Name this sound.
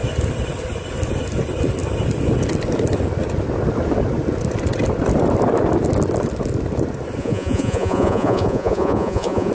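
bicycle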